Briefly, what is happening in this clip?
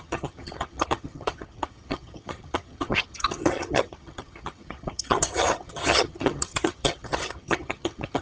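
Biting and chewing a chocolate-coated ice cream bar with a crunchy, nut-studded shell: a dense run of crackling crunches as the chocolate coating breaks.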